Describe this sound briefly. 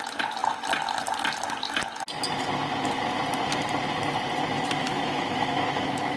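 Keurig 2.0 single-serve brewer dispensing a thin stream of hot water into a mug over a tea bag, a steady splashing pour.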